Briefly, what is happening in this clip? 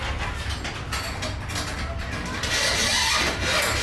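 Rubbing and scraping with scattered knocks and clicks as hands work on the garage door's hardware at the side track.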